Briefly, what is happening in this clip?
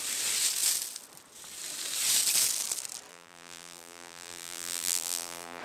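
A person blowing four long, breathy puffs of air into the low opening at the base of a stone kiln.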